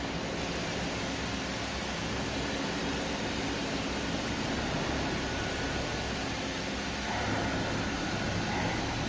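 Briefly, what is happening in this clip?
CNC milling with a TERA THL300 high-frequency spindle (rated 30,000 rpm) cutting S45C steel with a 0.7 mm ball end mill under a mist-coolant spray.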